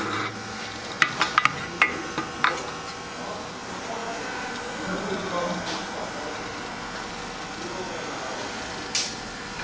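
A few light metallic clicks and taps, bunched about one to two seconds in, as the balance shaft of an EA888 engine is worked out of its bore in the cylinder block by hand and handled. The clicks come from the shaft's aluminium housing and gear.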